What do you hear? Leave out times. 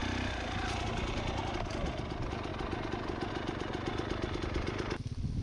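A vehicle engine running hard under throttle, with a fast, even firing pulse and a shifting pitch.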